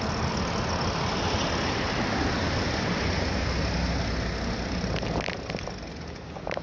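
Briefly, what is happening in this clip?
Steady rushing wind and rolling noise from riding a bicycle with the camera mounted on the bike.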